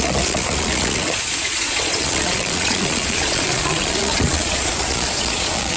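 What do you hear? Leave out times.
Steady running water, an even splashing hiss.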